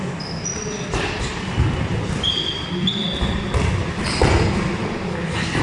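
Gloved punches landing during boxing sparring, several thuds with the loudest about four seconds in, mixed with short high squeaks of shoes on the ring floor.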